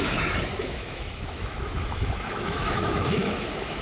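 Wind buffeting the microphone over the wash of waves on the shore.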